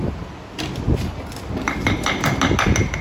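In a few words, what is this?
metal objects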